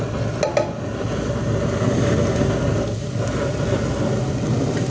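Wood fire burning under a steel cooking pot on a clay stove: a steady rumbling roar of flames, with a couple of sharp clicks about three-quarters of a second in.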